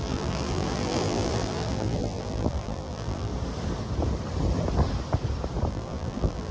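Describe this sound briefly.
Surf breaking and washing over the granite boulders of a rock jetty, with gusty wind buffeting the microphone.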